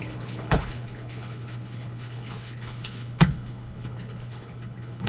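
Trading-card packs and cards being handled on a tabletop: four short sharp knocks as they are set down or tapped, the loudest about three seconds in. A steady low electrical hum runs underneath.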